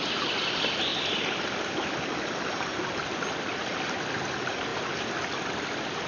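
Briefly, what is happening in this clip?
Outdoor meadow ambience: a faint, steady rushing noise.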